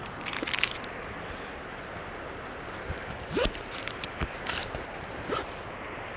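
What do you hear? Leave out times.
Steady rush of a shallow river running over rocks, with scattered clicks and rustles of clothing and gear being handled.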